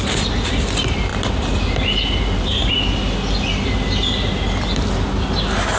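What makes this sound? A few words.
ruler and pencil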